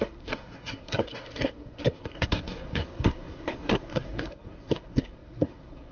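Kitchen knife slicing an onion on a thin plastic cutting board: irregular sharp taps of the blade on the board, a few a second, stopping about five and a half seconds in. Right at the end, a range hood fan switches on with a loud steady hum.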